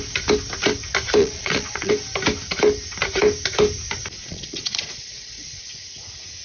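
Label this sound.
knocking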